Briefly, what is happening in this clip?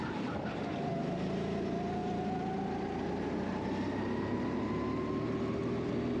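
Racing kart motor running hard.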